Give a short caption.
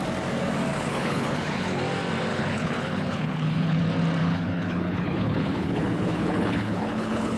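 A pack of pickup race trucks' engines running at race speed around the oval.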